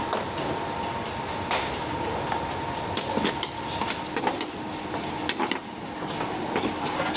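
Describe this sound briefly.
Bakery work sounds: frequent sharp metal clinks and knocks from baking trays, cake molds and the deck oven being handled, over a steady machinery hum.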